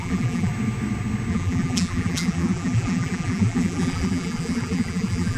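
Automatic arrow-vane fletching machine running with a steady hum and faint steady tones above it, and two sharp mechanical clicks half a second apart about one and a half seconds in.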